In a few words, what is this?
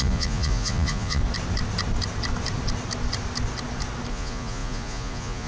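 ticking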